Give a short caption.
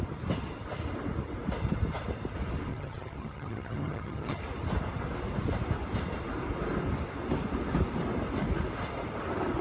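Korean electric commuter train running through a rail yard, its wheels clicking irregularly over rail joints and points over a steady rumble.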